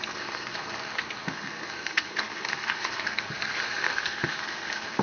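Eggs frying in oil in a skillet: a steady sizzle dotted with small pops and crackles.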